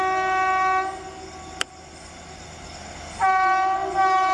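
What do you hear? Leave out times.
Indian Railways electric locomotive's multi-tone air horn sounding three long blasts as the express train closes in at speed. On the third blast the pitch drops as the locomotive passes, and the rushing, clattering noise of the train passing at speed carries on.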